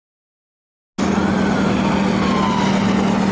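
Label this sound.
ambient hum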